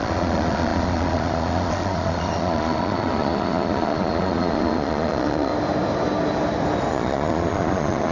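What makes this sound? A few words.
freight train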